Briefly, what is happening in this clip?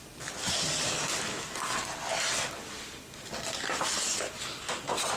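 Hardcover picture book being opened and its pages turned by hand: a run of short paper rustles and swishes as the cover, dust jacket and stiff pages slide and flip over.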